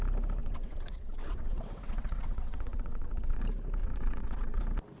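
Loud, steady low rumble of a small outrigger fishing boat under way with its engine running. The sound drops away abruptly near the end.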